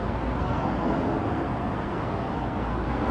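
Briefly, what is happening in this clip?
Steady, even background noise with a low rumble, without distinct events.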